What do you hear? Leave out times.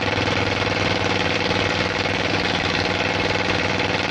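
Caterpillar D8H's small gasoline pony (starting) motor running fast on a cold start, with a rapid clattering, knocking beat.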